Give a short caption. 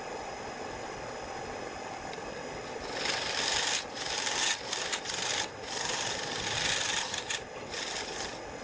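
Wood lathe spinning a wooden blank while a hand-held turning tool cuts it, a rough, steady scraping of shavings coming off the wood.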